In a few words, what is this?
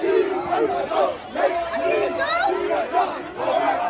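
crowd chanting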